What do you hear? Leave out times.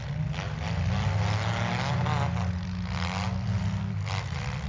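Several demolition derby cars' engines running and revving at once, their pitch repeatedly rising and falling as the cars push and ram each other.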